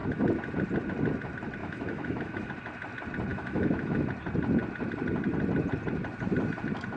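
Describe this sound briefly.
Kubota ZT155 single-cylinder diesel of a two-wheel walking tractor idling, its firing heard as a fast, even ticking beat with a steady tone above it.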